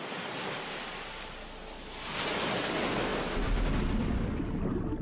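Sea water rushing and waves washing, swelling partway through with a heavy low rush of water about three and a half seconds in. Near the end the hiss drops away, leaving a muffled low rumble like sound heard underwater.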